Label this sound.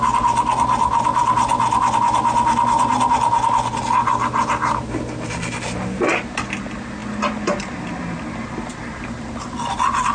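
toothbrush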